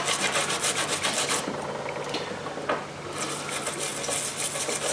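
Toothbrush bristles scrubbing a coin with quick back-and-forth strokes, faint, with a pause of about two seconds in the middle.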